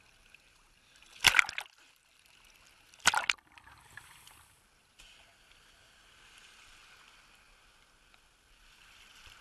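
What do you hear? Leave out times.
Sea water splashing and sloshing around the camera in shallow surf.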